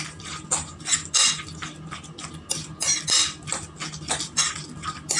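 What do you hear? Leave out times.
A spoon clinking and scraping against a glass mixing bowl while stirring a chunky guacamole mix, in quick irregular strokes.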